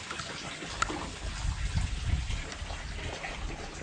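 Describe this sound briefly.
Water running from a garden hose, a steady trickling and splashing onto a fish-cleaning table, with a few small knocks and clicks.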